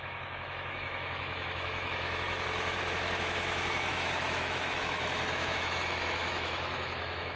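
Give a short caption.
A vehicle engine running steadily while under way on the road.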